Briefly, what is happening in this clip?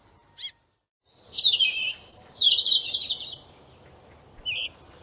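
Small songbirds chirping and whistling.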